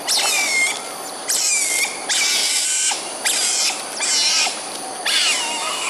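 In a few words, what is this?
animal calls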